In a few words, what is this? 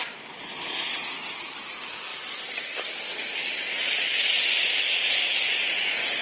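hand flare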